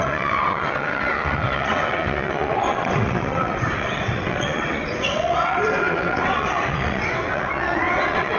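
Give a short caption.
A basketball being dribbled and bounced on a hardwood gym floor during live play, over the constant chatter and shouts of spectators in a large gym.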